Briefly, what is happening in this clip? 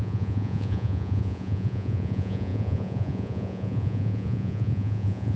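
A steady low engine rumble from an engine running close by, with faint voices in the background.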